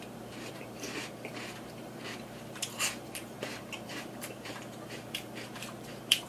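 A mouthful of crunchy chocolate frosted flakes in milk being chewed: soft, irregular crisp crunches, with two sharper clicks near the end, the louder about six seconds in.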